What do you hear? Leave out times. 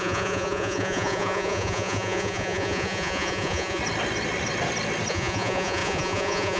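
Farm tractor's diesel engine running while it pulls a trolley loaded with soil.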